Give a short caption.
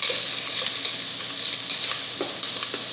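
Ground beef and diced vegetables frying with a steady sizzle in a stainless steel pot while a wooden spoon stirs them, with scattered scrapes and taps of the spoon against the pot.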